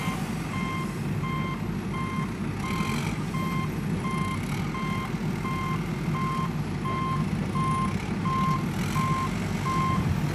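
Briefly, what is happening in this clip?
Truck reversing alarm beeping steadily at one even pitch, over a low engine running.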